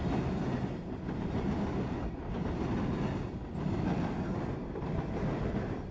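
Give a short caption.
Coal hopper cars of a freight train rolling past at a steady speed.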